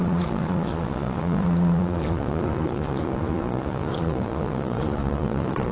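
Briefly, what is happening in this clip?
Metal fork clinking lightly against a ceramic pasta bowl as pasta is lifted and twirled, with soft squishy eating sounds.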